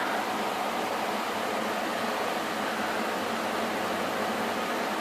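Steady, even hiss of the recording's background noise, with no distinct sounds over it.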